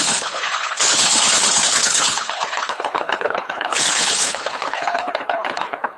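Automatic gunfire in several long bursts of rapid shots, with short breaks between bursts: ground fire aimed at a warplane overhead.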